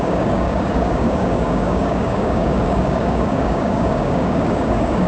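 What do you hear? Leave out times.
Steady in-flight jet aircraft noise during aerial refuelling: an even rush of engine and airflow with a constant hum, heard from aboard the aircraft.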